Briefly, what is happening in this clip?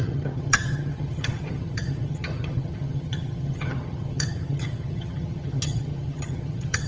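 Columbian bench vise being handled on a steel fabrication table: scattered metal clanks and clinks as it is tilted, shifted and its handle slides in the screw.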